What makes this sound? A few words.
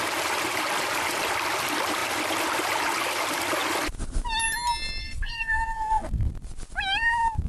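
cat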